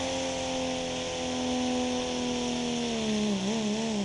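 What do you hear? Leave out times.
Turbocharged diesel engine of a first-generation Dodge Ram pulling truck under full load on a pull. The engine climbs in pitch.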